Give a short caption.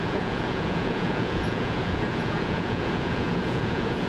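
Electric train heard from inside the carriage, running at speed: a loud, steady noise of wheels on rails and the moving car.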